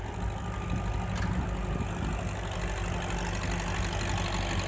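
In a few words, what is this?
grader engine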